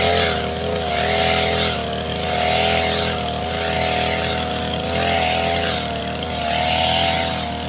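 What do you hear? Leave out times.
Backpack brush cutter with a circular blade running at high speed while cutting tall grass.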